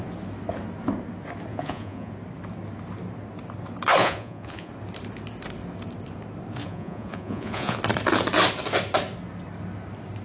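Thin clear plastic wrapping crackling as a small TV box is handled and slid out of its bag: one sharp crackle about four seconds in, then a cluster of crackles between about eight and nine seconds in.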